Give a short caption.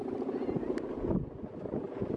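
Humming bow (guangan) of a large Balinese bebean kite droning in the wind: a steady, buzzing hum that wavers in pitch.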